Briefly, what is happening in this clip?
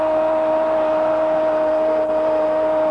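A football commentator's drawn-out goal cry.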